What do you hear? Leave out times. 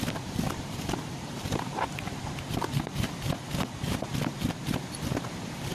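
A knife slicing through a lemon and knocking down onto a plastic cutting board with each cut.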